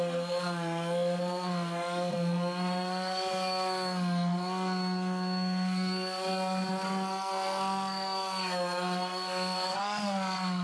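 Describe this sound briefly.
Electric random orbital sander running on a painted door panel, sanding off paint. It gives a steady motor whine whose pitch wavers slightly.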